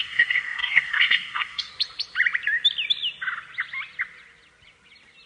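Many small birds chirping and twittering in a dense, overlapping chorus of short rising and falling chirps. The chorus thins and fades from about three and a half seconds in.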